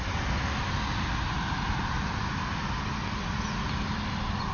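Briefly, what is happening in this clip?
Steady rushing outdoor noise with a low hum underneath.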